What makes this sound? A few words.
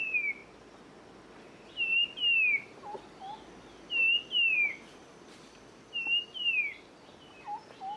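bird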